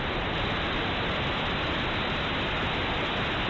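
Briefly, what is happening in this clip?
Loud, steady hiss of static from a cheap dash camera's audio track.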